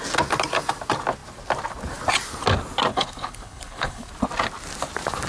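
Plastic trim tool clicking and scraping as it is worked under the edge of an Acura driver's door panel, prying at the panel's retaining clips: a string of irregular small clicks, one louder about two and a half seconds in.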